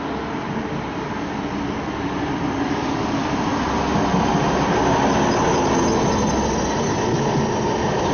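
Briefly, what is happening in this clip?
Electric street tram running on rail: steady rumble of wheels on track with a thin high wheel squeal.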